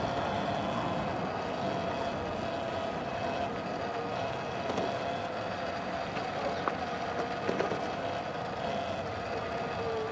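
Sur Ron X electric dirt bike's motor whining steadily while riding, over a steady rush of wind and tyre noise on dirt; the whine falls in pitch near the end as the bike slows.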